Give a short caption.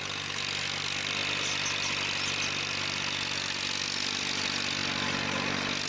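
Old Massey Ferguson tractor engine running steadily under load while pulling a tillage implement through a field.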